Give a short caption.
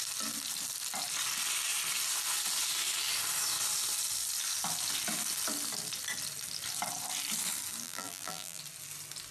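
Katla fish steaks frying in hot oil in a non-stick pan: a steady sizzle, broken by the clicks and scrapes of a metal spatula against the pan as the fried pieces are lifted out.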